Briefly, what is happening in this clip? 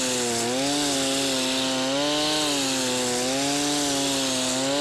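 Two-stroke brush cutter running at high revs with a nylon-cord trimmer head.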